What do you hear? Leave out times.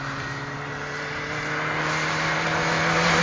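ZAZ Tavria rally car's engine revving hard as it approaches.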